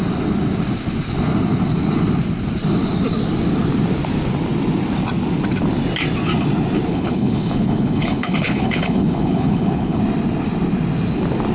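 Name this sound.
gas stove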